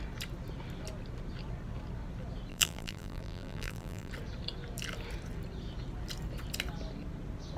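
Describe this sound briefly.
Chewing and crunching of crispy nacho cheese flavored hard taco shells, with scattered small crunches.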